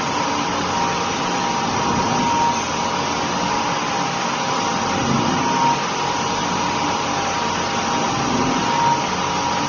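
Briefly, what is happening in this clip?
Three-dimensional motion (3D swing) powder mixer running.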